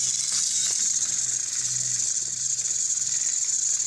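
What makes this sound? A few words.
toy train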